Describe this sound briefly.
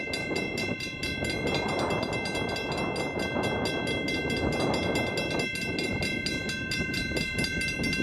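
Western Railroad Supply 222 mechanical level-crossing bell starting up and ringing continuously with fast, rapid strokes and several steady ringing tones, over uneven background noise.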